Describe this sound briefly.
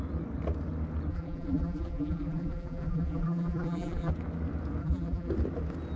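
Steady low rumble of wind and road noise on a camera microphone riding along on a moving bicycle, with a few faint clicks.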